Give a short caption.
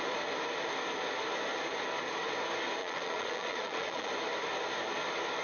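Optimus 111 paraffin stove's roarer burner running under a kettle, a loud, steady, even rushing noise that does not change.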